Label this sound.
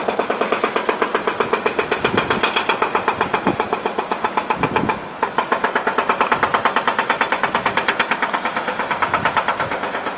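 engine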